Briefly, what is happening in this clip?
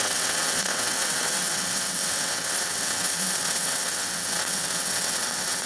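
MIG welding arc, a steady crackling hiss laid down in several runs.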